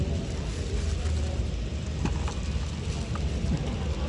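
A few faint light clicks and knocks from handling the plastic-wrapped handlebar, throttle grip and cable of a brush cutter, over a steady low hum.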